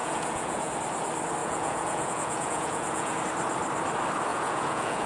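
Steady rushing outdoor background noise, even throughout, with a faint steady hum underneath.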